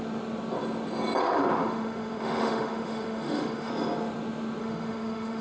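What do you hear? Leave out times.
A hand hammer striking a welded steel stand.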